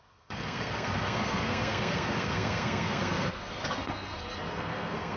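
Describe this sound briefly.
Vegetables stir-frying in a hot pan.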